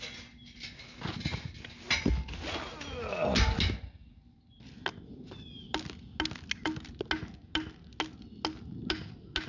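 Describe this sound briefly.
Hard knocks of stone and hand tools as rocks are set and dirt is packed around them.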